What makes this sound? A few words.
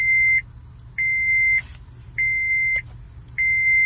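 car warning buzzer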